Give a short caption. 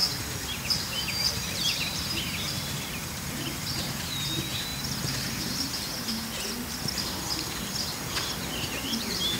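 Small birds chirping and singing, many short high calls and little gliding notes, over a steady low background rumble outdoors.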